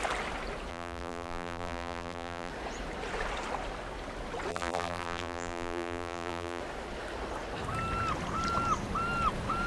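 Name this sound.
bird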